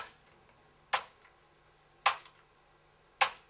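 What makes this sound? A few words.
clock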